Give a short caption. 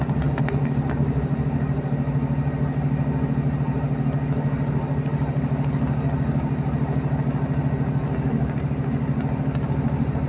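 Diesel passenger train running at speed, heard from inside the carriage: a steady engine drone with a constant low hum over continuous rumble.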